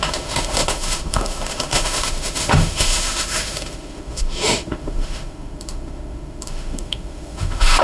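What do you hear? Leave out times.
Clear plastic shrink wrap being torn off a cardboard trading-card box and crinkled in the hand, with sharp clicks and rustles as the cardboard box is handled and its lid opened.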